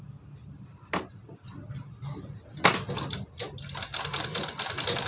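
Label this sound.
sewing machine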